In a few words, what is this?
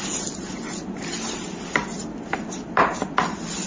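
whisk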